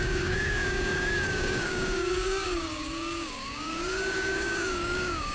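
Small FPV quadcopter's brushless motors and 2-inch Emax Avan propellers whining in flight, recorded on board. The pitch drops and recovers twice, about halfway through and again near the end, as the throttle is eased and opened again.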